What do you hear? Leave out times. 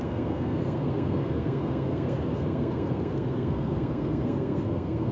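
Steady in-flight cabin noise of a Boeing 737-700 heard from a window seat over the wing: the low, even roar of its CFM56-7B turbofan engines and the rushing air, with a few faint steady tones on top.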